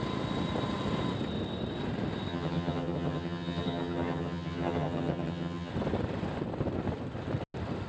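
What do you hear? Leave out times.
Motorcycle riding along a road, heard from the rider's seat: a steady loud rumble of engine and wind on the microphone.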